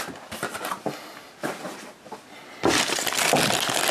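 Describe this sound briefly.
Packaging being handled by hand: polystyrene foam packing blocks scraping and rubbing against each other and the box, with crackling plastic wrap.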